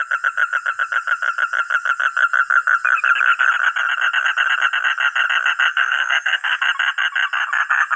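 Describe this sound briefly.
Frog calling loudly in a fast, continuous pulsed trill.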